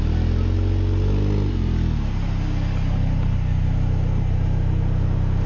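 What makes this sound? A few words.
truck engine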